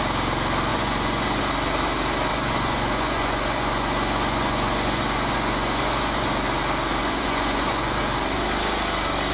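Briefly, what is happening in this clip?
Chainsaw mill's engine and chain running steadily.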